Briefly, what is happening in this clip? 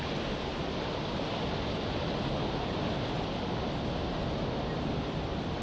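Sea waves washing on the shore, with wind rumbling on the microphone.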